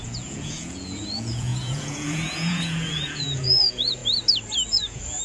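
Caged songbird calling a series of short, sweeping chirps, coming quicker and louder about three and a half seconds in. Under the first part, a vehicle's engine hums past, its pitch rising then falling.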